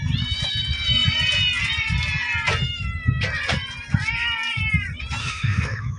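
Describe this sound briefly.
A crowd of hungry cats meowing over one another, many overlapping rising-and-falling calls, begging at feeding time.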